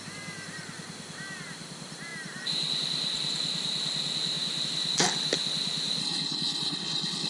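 A bow being shot: the string releases with one sharp, loud snap about halfway through, followed by a faint tick. Birds chirp repeatedly early on, and a steady high-pitched whine runs after that.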